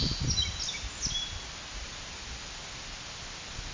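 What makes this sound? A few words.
bird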